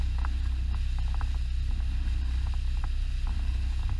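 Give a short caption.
Outboard motor of a small Polarcirkel boat running steadily at low speed, a deep constant drone.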